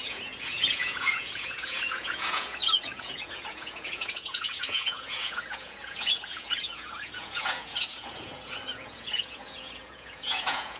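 A flock of budgerigars chirping and chattering with frequent squawks. About four seconds in there is a quick run of rapid chattering notes.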